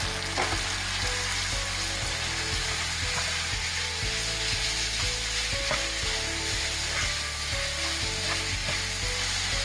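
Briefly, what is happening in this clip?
Chopped tomatoes sizzling loudly as they hit hot oil in a frying pan.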